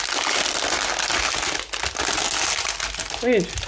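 Clear plastic film wrapping of a sticker multi-pack crinkling and rustling in irregular crackles as hands grip and pull at it to open it.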